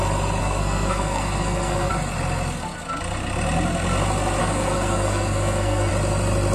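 Diesel engines of a Swaraj 744 FE tractor and a JCB backhoe loader running steadily at low revs, with a brief drop in engine note about two and a half seconds in.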